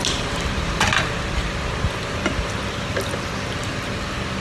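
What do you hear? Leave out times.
Wet mouth sounds of a person eating with his hands: smacking and sucking on his fingers.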